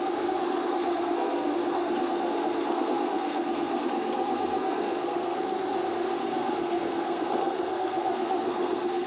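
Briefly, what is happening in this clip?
Twin-turbo Toyota Supra's 2JZ-GTE inline-six idling steadily on a cold start, heard at the tailpipe of an HKS carbon titanium cat-back exhaust.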